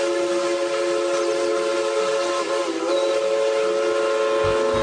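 Steam locomotive whistle blowing one long, steady chord of several notes, which wavers briefly about three seconds in. A low rumble comes in near the end.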